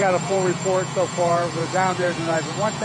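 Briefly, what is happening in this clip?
A man speaking into microphones over the steady running of a parked helicopter's turbine engines: a constant low hum with a thin, high whine.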